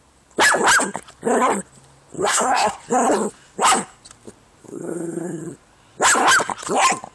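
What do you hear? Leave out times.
Jack Russell terrier barking excitedly in two runs of short barks.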